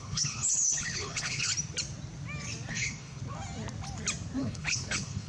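Short, high chirping and squeaking animal calls, several in quick succession, over a low steady hum.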